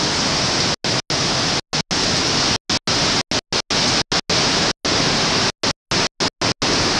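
Hurricane wind and rain making a steady hiss on a Hi-8 camcorder's microphone, the sound dropping out to silence in brief gaps many times.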